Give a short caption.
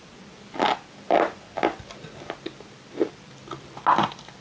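A person chewing hard, brittle pieces of eating slate and baked clay with the mouth close to the microphone: about a dozen sharp, irregular crunches as the pieces break, with short quiet gaps between bites.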